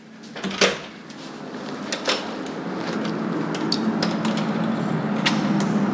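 Hotel room door being opened and let close: a sharp latch click about a second in, then further clicks and knocks from the handle and door, over a steady hum that grows louder.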